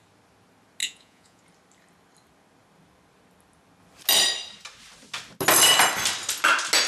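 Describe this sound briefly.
Two light clinks of tableware.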